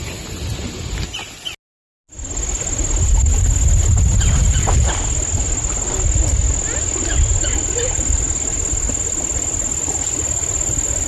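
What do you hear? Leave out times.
Steady high-pitched insect chorus.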